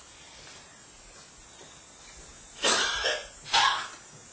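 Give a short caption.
A person coughing.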